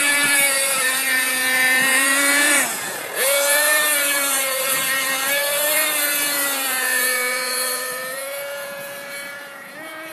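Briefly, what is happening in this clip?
Bycmo Serie Seven 1/7-scale nitro RC car's ZX21 two-stroke glow engine running at high revs as the car drives.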